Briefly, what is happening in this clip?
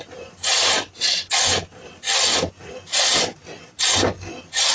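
A hook tool cutting a cherrywood bowl blank turning on a treadle-driven pole lathe.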